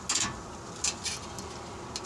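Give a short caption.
Sleet ice pellets ticking and crackling in irregular sharp clicks, some in quick clusters.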